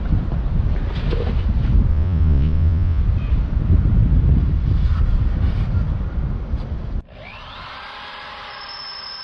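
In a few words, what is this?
power tools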